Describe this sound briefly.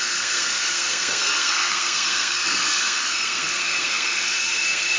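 Steady high electric whine with a hiss, from machinery running continuously.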